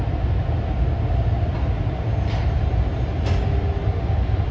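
JR Freight EF210 electric locomotive running light at walking pace, a steady low rumble. Two short sharp sounds come about two and a half and three and a half seconds in, and a steady hum sets in with the second.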